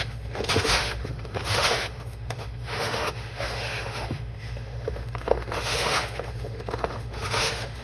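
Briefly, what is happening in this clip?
Dry, powder-caked sponge pieces squeezed and rubbed by hand in a tub of blue cleaning powder, giving crunchy scraping and crackling.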